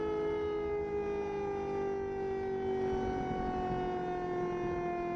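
Rooftop electric civil-defence sirens sounding one steady, continuous tone, several pitches at once, all sliding slowly downward. This is the W-Hour alarm commemorating the Warsaw Uprising.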